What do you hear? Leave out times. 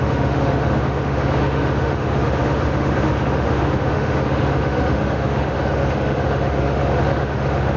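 Boat engine running steadily at an even speed, heard close up from on board.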